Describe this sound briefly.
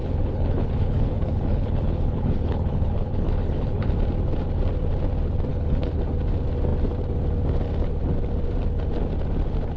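Harley-Davidson Street Glide's V-twin engine running at cruising speed, heard through the wind and road rush of riding, a steady loud drone with no real change.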